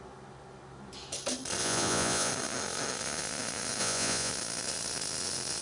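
MIG welding arc on solid (hard) wire putting a tack weld on steel pipe. It catches with a couple of brief sputters about a second in, runs steadily for about four seconds, then cuts off suddenly as the trigger is released.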